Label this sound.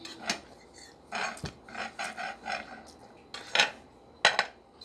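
cutlery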